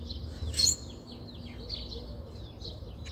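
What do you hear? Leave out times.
Many small birds chirping and twittering in a dense morning chorus, with lower, shorter calls now and then, over a steady low hum.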